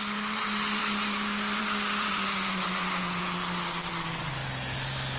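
Diesel engine of a Case IH Pro Stock pulling tractor running hard at high revs while it drags the weight-transfer sled. Its pitch sags slowly under the load, then drops lower about four seconds in.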